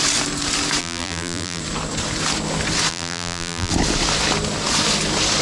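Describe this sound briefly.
Footsteps pushing through dense kudzu vines, the leaves and stems rustling and crackling in irregular strokes, with a faint steady low hum underneath.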